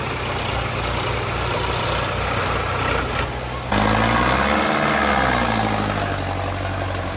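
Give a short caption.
Tractor diesel engine running steadily.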